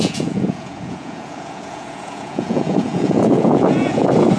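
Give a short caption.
People talking and laughing in bursts, over a steady background noise.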